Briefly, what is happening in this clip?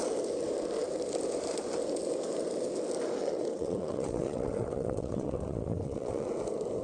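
Longboard's urethane wheels rolling steadily over rough asphalt: a continuous grinding rumble with small clicks from grit and cracks in the path.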